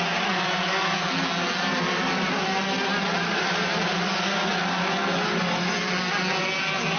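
Two-stroke shifter kart engines running hard at high revs, a loud steady drone with no letup.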